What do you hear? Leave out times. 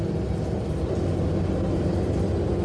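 Steady drone of a city transit bus heard from inside the cabin while it cruises: engine and road noise, with a few short sharp rattles from the bus body scattered through.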